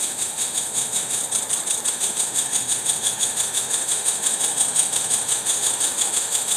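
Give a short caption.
Live-steam Ruby model locomotive chuffing rapidly with a hiss of steam.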